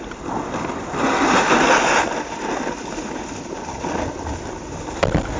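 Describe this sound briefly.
Snowboard carving down a groomed slope: edges scraping and hissing over hard-packed snow.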